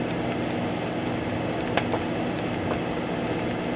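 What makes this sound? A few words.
microwave oven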